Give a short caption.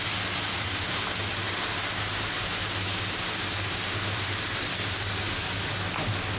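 N-gauge model passenger train running along its track.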